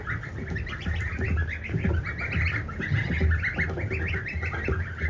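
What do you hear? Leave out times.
A flock of goslings peeping, many short high calls overlapping in a continuous chatter, with domestic geese among them.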